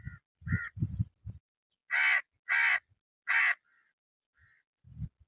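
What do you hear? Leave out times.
A crow perched in a tree cawing: harsh caws broken by gaps.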